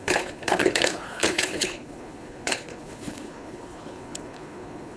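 Clattering and rustling of a cardboard box as hard plastic corner protectors are taken out of it: a quick flurry of clicks and knocks for about two seconds, then one more knock.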